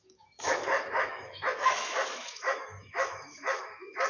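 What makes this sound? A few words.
dog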